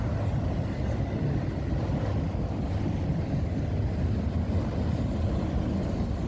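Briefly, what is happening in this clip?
Freight train cars rolling past close by: a steady rumble of steel wheels on rail, with clicking as the wheels pass over rail joints.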